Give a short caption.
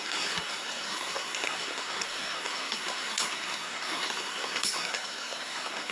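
Bamboo strips clicking sharply a handful of times as they are handled and lashed onto a bamboo pole, over a steady hiss.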